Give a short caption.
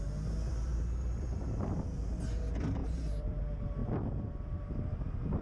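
Volvo L60E wheel loader's diesel engine running under load while it works snow.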